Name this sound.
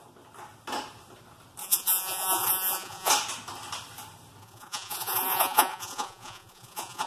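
plastic crate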